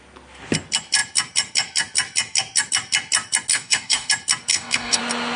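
Rapid, even ticking, about six sharp ticks a second, which stops shortly before a steady hum sets in near the end.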